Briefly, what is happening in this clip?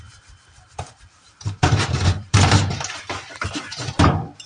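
A sponge scrubbing a stainless-steel mesh range hood grease filter in a stainless-steel sink.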